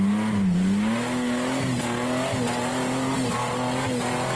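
Lifted off-road Jeep's engine revving hard under load as it climbs a steep, muddy slope. The revs dip briefly about a second in, then stay high and wavering.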